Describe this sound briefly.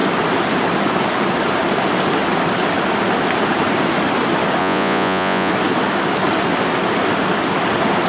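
Steady rushing outdoor noise with no bird calls, in the manner of running water or wind.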